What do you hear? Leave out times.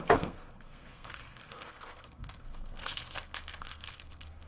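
Foil wrappers of trading-card packs crinkling as the packs are handled and stacked, and a pack being torn open.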